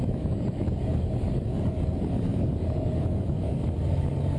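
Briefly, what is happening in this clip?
Motorcycle riding at steady road speed, heard from on the bike itself: a loud, even engine drone mixed with road and wind noise, with no sharp revving or gear changes.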